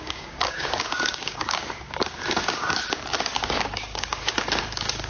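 Small plastic toy pieces and packaging being handled, a dense, irregular run of crinkles and clicks with a few brief squeaks.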